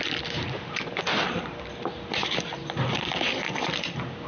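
Plastic bag of sesame seeds crinkling and rustling as a hand rummages in it, heard as scattered light clicks and crackles.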